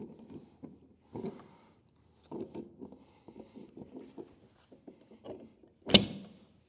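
Steel differential parts clinking and scraping as the mini spool gear is worked into the bottom of a G80 differential carrier, with one loud metal clank about six seconds in.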